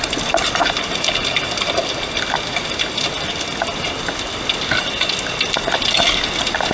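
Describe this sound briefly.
Underwater sound picked up by a diver's camera: scattered sharp clicks and crackles.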